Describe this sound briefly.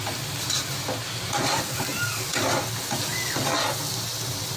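Long metal spatula scraping and clinking against an aluminium pot as a thick mash of fried chana dal and sugar is stirred, over a steady low hum and some sizzling from the ghee.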